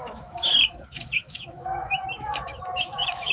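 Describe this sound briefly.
A brooder full of broiler chicks peeping, many short high cheeps overlapping in a continuous chorus, with scattered light clicks.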